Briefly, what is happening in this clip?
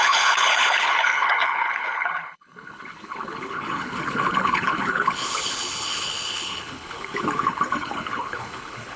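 Scuba diver breathing through a regulator, heard underwater: a short hiss on each inhale.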